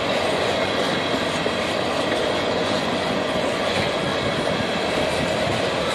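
A string of empty Norfolk Southern coal hopper cars rolling past at steady speed: a continuous rumble and rattle of steel wheels on the rail joints, even in level throughout.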